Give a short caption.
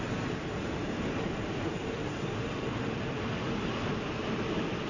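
Heritage steel passenger carriages rolling past on a curve, their wheels running steadily on the rails.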